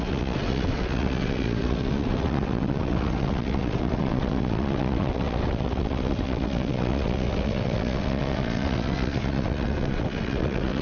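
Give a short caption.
2022 Yamaha R1's crossplane inline-four engine at full racing pace, heard from onboard with heavy wind buffeting on the microphone. Its pitch climbs again and again and drops back as it accelerates hard through the gears and slows for corners.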